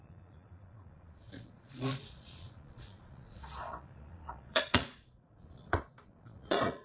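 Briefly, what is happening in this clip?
Cooked red kidney beans tipped and scraped from a ceramic bowl into a Thermomix bowl: a few short wet sliding bursts.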